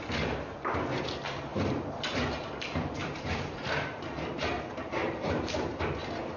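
Drywall knife scraping along a ceiling seam in repeated short strokes, metal blade on drywall.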